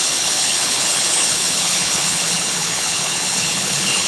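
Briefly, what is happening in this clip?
ACE SES 15 semi-electric stacker's hydraulic forks being lowered down the mast.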